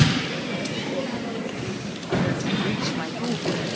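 A basketball bounced on a hardwood gym floor, a sharp echoing bounce just after the start, as a free throw is lined up; low voices murmur in the hall the rest of the time.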